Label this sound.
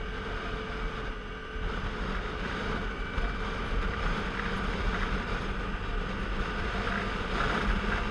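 motorcycle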